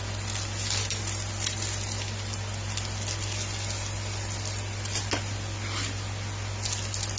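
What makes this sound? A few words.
plastic wrapping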